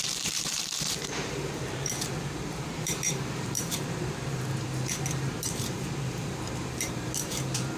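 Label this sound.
snack packet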